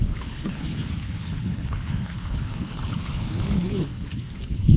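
Shrimp boiling in Sprite, a steady crackling, sizzling bubble. A louder low rumble comes in near the end.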